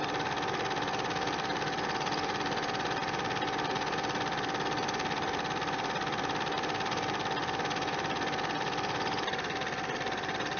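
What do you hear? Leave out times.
A steady, unchanging machine-like whirr with a constant hum running through it and no breaks.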